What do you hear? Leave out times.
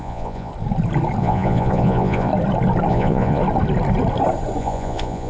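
Underwater sound of a scuba diver breathing through a regulator, heard through the camera housing.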